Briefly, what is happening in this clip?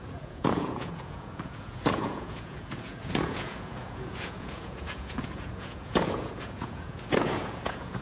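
Tennis rally.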